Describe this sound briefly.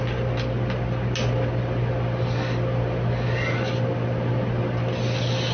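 A marker drawn along a plastic French curve on pattern paper: faint scratching strokes.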